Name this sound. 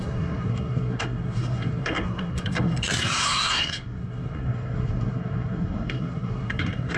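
power tool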